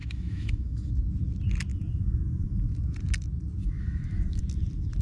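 Sharp plastic clicks and snaps as a small hexagonal plastic case of camphor tablets is opened and handled, about five in all, over a steady low rumble.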